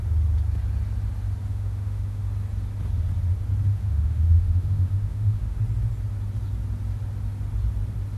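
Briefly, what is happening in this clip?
Steady low rumble with no other sounds.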